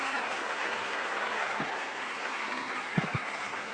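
Audience applauding, the clapping slowly dying away, with two short low thumps a little past three seconds in.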